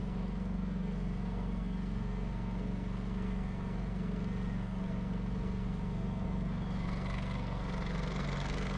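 Small boat's outboard motor running at a steady cruising speed, its note shifting slightly near the end.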